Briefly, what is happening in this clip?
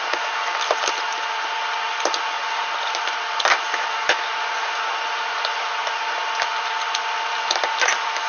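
Scattered clicks and knocks of a mechanical microwave timer, its wires and an extension cord being handled and pressed into a small wooden box.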